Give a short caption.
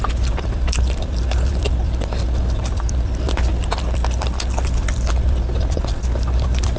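Close-miked chewing and biting of spicy fried chicken and curried rice eaten by hand, with wet mouth sounds and many sharp clicks, over a steady low hum.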